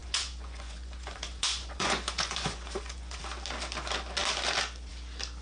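Irregular crinkling and clicking of plastic being handled, with clusters of quick crackles through the middle.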